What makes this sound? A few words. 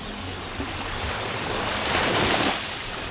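ocean waves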